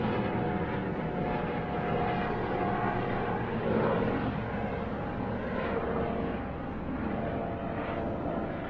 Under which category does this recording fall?
Sound effects > Vehicles